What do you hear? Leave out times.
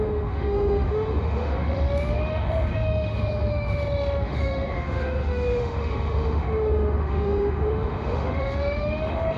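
A mini Whelen siren wailing.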